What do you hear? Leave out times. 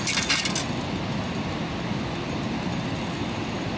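Steady rushing outdoor background noise.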